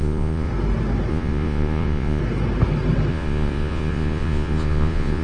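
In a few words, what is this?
train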